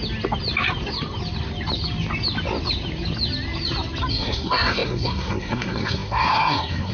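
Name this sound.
chicken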